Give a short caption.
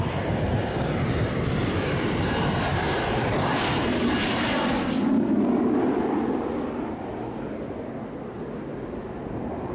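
Panavia Tornado IDS jet with twin RB199 turbofans, a loud whine and rumble as it passes low overhead on approach with its landing gear down.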